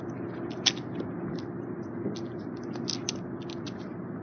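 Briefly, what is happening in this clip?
Steady wind rushing on the microphone, with scattered sharp clicks now and then.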